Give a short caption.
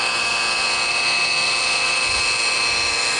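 Knight 50 3D radio-controlled model helicopter in flight.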